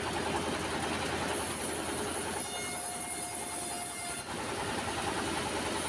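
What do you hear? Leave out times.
Sawmill saw ripping planks lengthwise.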